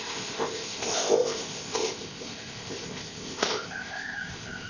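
A steel spatula scraping and stirring tomato masala in an aluminium kadai, with the masala sizzling in the oil. There are several short scrapes against the pan, the last about three and a half seconds in, and the sizzle runs on after it.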